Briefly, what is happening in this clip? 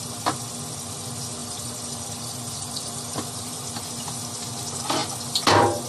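Kitchen clatter.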